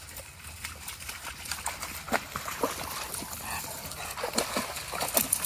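Leonberger dogs splashing through shallow stream water, the splashing getting busier and louder near the end.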